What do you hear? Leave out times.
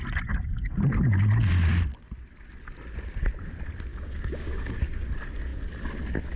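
Surf water churning and splashing right against a camera microphone held at water level as a surfer paddles into and rides a breaking wave.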